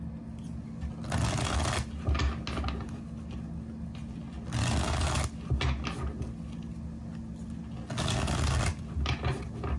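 A deck of tarot cards being riffle-shuffled by hand three times, each shuffle a brief fluttering burst, with light taps and clicks of the cards being squared between them.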